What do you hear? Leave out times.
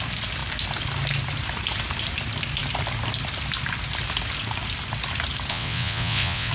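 Steady rain falling on foliage, a constant hiss with many small drips and taps.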